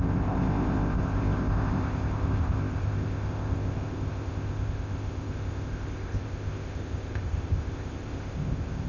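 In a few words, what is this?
traffic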